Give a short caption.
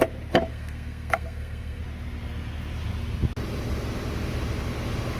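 A steady low mechanical hum.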